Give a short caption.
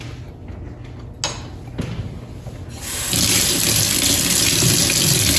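A knife is set down on a cutting board with a single knock.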